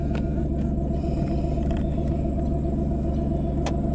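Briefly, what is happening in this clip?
Car engine idling steadily.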